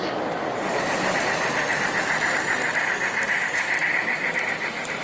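Gauge 1 (1:32 scale) model train running along the layout's track: a steady rolling whir, with a higher humming noise that swells from about half a second in and fades out near the end.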